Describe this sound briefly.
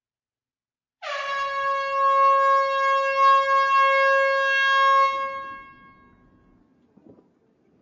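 A train's air horn sounding one long blast at a single steady pitch.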